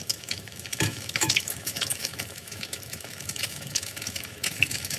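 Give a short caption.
Breaded pollock croquettes deep-frying in hot oil.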